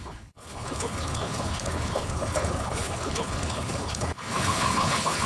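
Chickens clucking in the background, short calls repeating over outdoor ambience, clearest after a brief break about three and a half seconds in.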